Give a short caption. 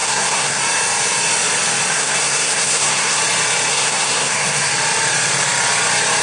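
Old 14-inch abrasive chop saw grinding through steel in a long, slow cut.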